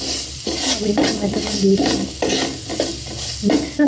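Chopped onions sizzling in hot oil in a nonstick pan, stirred with a wooden spatula that scrapes across the pan in short, irregular strokes.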